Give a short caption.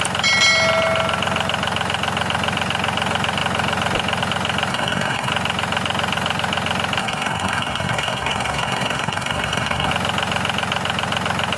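A tractor engine running steadily, starting abruptly.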